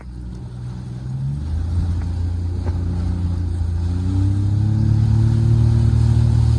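Jet ski engine speeding up, its pitch stepping up about a second in and again about four seconds in, then running steadily at speed.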